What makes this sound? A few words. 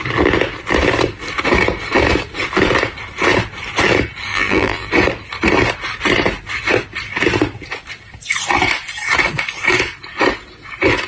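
ice chewing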